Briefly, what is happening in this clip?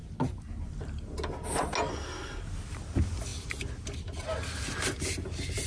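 Scattered knocks, clicks and rustling of things being handled in a cramped space, over a low steady hum.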